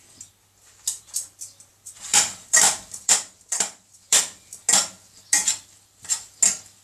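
Metal kitchen tongs clinking and scraping against a stainless steel saucepan as rice noodles are tossed with soy sauce: about a dozen sharp, uneven clinks, starting about half a second in.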